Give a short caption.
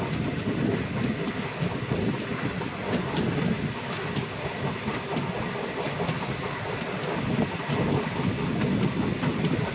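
A train running along the track, its wheels clicking over the rail joints at irregular intervals above a steady rumble.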